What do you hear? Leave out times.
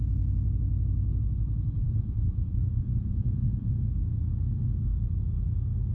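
Ford Mustang Mach 1's 4.6-litre DOHC V8 idling steadily from a cold start on E85 fuel, a deep, even rumble heard from inside the cabin while the engine warms up.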